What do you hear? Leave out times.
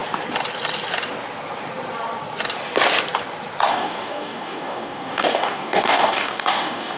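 Baseballs smacking into leather gloves during a game of catch: a string of sharp, separate pops, some close and some farther off.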